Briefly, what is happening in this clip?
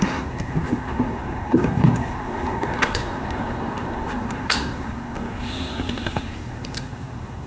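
The plastic housing of a partly disassembled Rode NT-USB Mini microphone is being handled, giving scattered clicks, taps and knocks.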